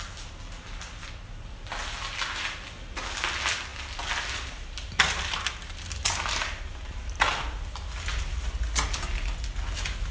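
Footsteps crunching over dry leaves and rubble on a concrete floor. Irregular crunches start about one and a half seconds in, with a few sharper cracks among them.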